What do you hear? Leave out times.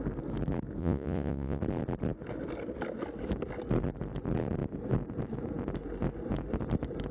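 Wind buffeting the microphone of a camera mounted on a road bike riding at speed, with a steady low rumble of road and tyre noise.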